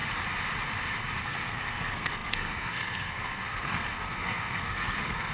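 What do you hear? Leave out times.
Wind rushing over the microphone and longboard wheels rolling fast on asphalt during a downhill run, a steady rushing noise.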